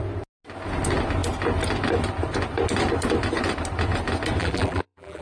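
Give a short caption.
A masher crushing soft, fermenting persimmons in a glass jar: an irregular run of sharp knocks of the masher against the glass with wet squishing of the fruit, mashed to push along fermentation for persimmon vinegar.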